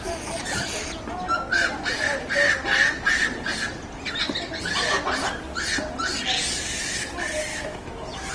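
A large troop of Japanese macaques calling over one another at feeding time: many short overlapping squeaks and chirps, some rising and some falling.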